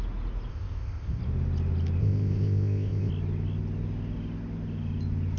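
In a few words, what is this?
engine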